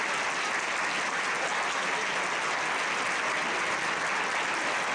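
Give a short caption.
An audience applauding at length: dense, steady clapping from many hands that never lets up.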